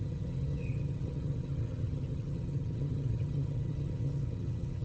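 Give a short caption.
Ospreys calling: a run of short, falling, whistled chirps.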